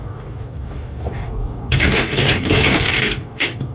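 A rattling clatter of small plastic sewing clips being handled, about a second and a half long, starting halfway through. It is followed by one sharp click as a clip snaps onto the fabric edge.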